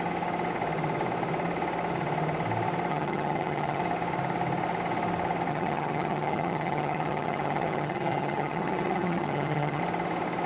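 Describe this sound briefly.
Steady mechanical whir and clatter of a film projector running.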